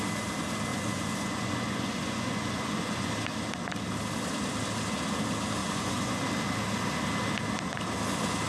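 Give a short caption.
New Holland CX820 combine harvester running under load while cutting wheat: a steady engine drone with a thin, steady high whine, growing slightly louder as the machine comes closer.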